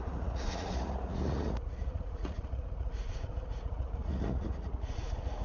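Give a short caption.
Motorcycle engine idling with a steady low rumble.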